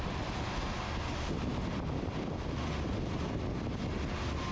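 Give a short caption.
Wind buffeting the microphone, a steady rumbling rush.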